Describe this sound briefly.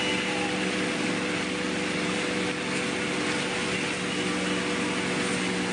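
Inboard engine of a wake-surf boat running steadily at surfing speed, an even engine hum under the rush of the churning wake.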